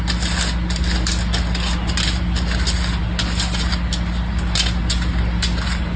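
Silicone pastry brush dabbing and spreading oil over aluminium foil wrapped on a pan lid, making light crinkly taps and brushing strokes over a steady low hum.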